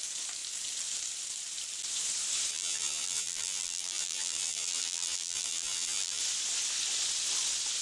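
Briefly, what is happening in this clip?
Fresh green peas sizzling in hot oil with cumin seeds in a frying pan as they are stirred with a wooden spatula.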